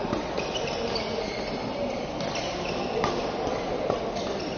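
Badminton rackets striking a shuttlecock during a rally: several sharp hits, coming closer together in the second half, in a large sports hall with voices from other courts behind them.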